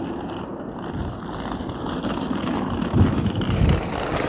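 Urban street ambience: a steady hum of traffic, with a few soft low thumps about three seconds in.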